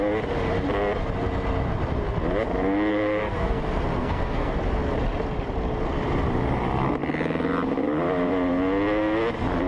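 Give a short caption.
Dirt bike engine heard from on board the bike, accelerating and shifting through the gears: its pitch climbs and drops back again and again, over a constant low rumble.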